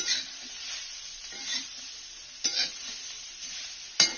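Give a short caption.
Prawns sizzling in a black pan, steady high hiss.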